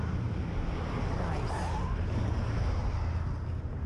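Wind rushing over a chest-mounted camera's microphone on a moving bicycle, over a steady low rumble of road and traffic noise.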